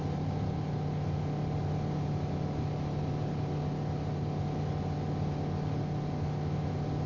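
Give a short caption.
Aero AT-3 light aircraft's piston engine and propeller running steadily in flight, heard inside the cabin as an even drone with a few fixed tones over a steady noise.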